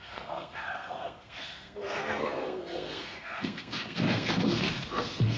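Two heavyweight wrestlers grappling, straining with grunts and groans, including one long drawn-out groan about midway. A couple of heavy thumps of bodies come in the second half.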